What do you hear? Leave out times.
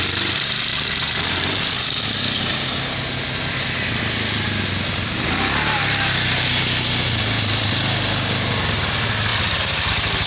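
Small engine of a John Deere garden tractor running steadily as it is driven over dirt humps.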